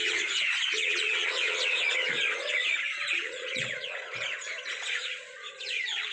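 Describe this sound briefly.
Many small birds chirping at once in a dense, continuous chatter of short, quick calls.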